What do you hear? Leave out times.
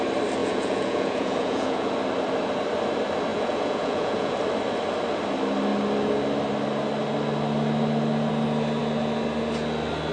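Car AC blower motor run by a home-built 555-timer PWM controller through a MOSFET, its speed turned up and down.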